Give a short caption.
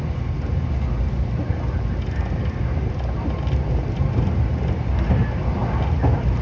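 Nankai 50000 series Rapi:t limited express running at speed, heard from inside the passenger cabin: a steady low rumble.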